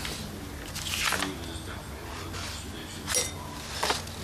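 Sheets of paper being handled and turned over, rustling in short bursts, with a few sharp clicks; the loudest click is about three seconds in.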